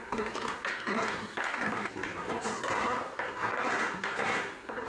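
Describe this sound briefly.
A knife blade scraping the rough, overlapping edge of a hole cut in a black plastic bucket, shaving it smooth.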